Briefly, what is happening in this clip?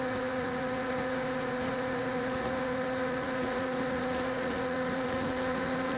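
Electric motor and propeller of a PopWing flying wing in flight, recorded by its onboard camera: a steady whine held at one pitch over rushing air noise.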